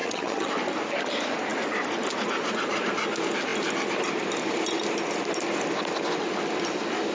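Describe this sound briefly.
A dog panting with soft whimpers, over a steady low rustle and a few short sharp clicks.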